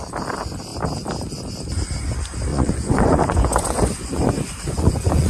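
Footsteps rustling through dry grass and brush, with wind rumbling on the microphone; the rustling grows louder and denser about halfway through.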